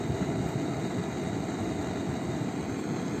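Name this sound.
gas torch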